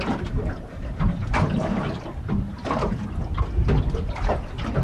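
Choppy sea water slapping and splashing against the hull of a small boat in irregular surges, with wind rumbling on the microphone.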